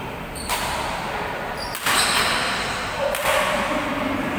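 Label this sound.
badminton racket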